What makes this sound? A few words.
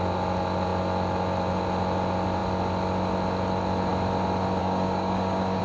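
motorcycle engine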